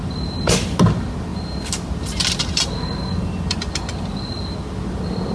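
Bearpaw Bodnik Crow recurve bow shot: a sharp snap of the string on release, then the arrow striking the target with a duller thump about a third of a second later. A scatter of lighter clicks and rattles follows as arrows are handled, with crickets trilling faintly.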